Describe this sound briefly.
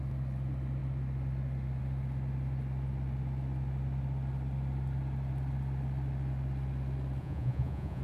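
Tractor diesel engine running steadily under load while powering a Dragão recolhedora, a trailed machine that sweeps and collects material off the ground between crop rows.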